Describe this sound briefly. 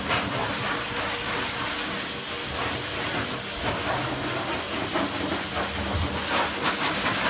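High-velocity dog grooming dryer (a 'blaster') blowing air through its hose and nozzle: a steady rushing hiss with a thin high whine.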